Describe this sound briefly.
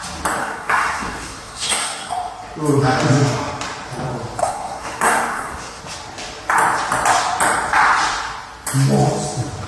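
Table tennis rallies: balls clicking off the bats and bouncing on the tables in quick, irregular runs, with rallies going on at more than one table at once. Voices come in now and then.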